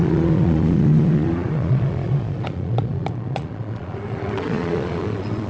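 A motor vehicle engine running past, swelling louder and fading twice. Midway come a handful of sharp metal taps as a rod knocks a stuck piston out of a rotary hammer's gear housing.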